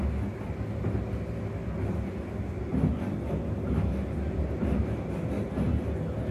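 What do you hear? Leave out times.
CAF Urbos 3 tram running between stops, heard from inside the car.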